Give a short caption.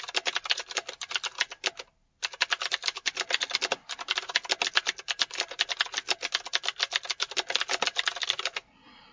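Computer keyboard typing in fast, continuous runs of keystrokes, broken by a few short pauses.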